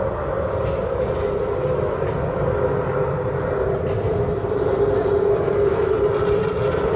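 Steel roller coaster train running along its tubular track: a steady rolling hum that slowly sinks in pitch, with several sharp clacks near the end as the sound falls away.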